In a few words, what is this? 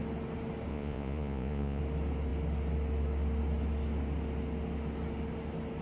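diesel train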